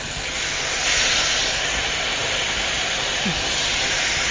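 Marinated meat sizzling on a hot ridged grill plate: a steady hiss that swells slightly about a second in.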